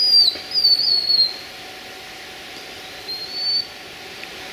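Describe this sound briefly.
Several short, high, thin whistle-like animal calls over a faint steady hiss.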